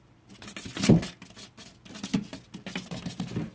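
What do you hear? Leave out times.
An animal scratching and scurrying inside a wall cavity: a few single taps.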